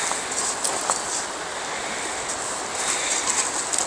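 Steady outdoor riverside ambience: a shallow river running over stones, a constant high hiss, with scattered short, sharp ticks on top.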